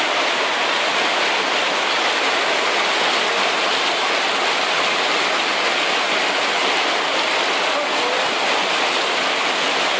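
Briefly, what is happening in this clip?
Heavy hailstorm: hailstones and rain pelting a street, parked motorbikes and roofs, a loud, steady, dense rush of impacts with no let-up.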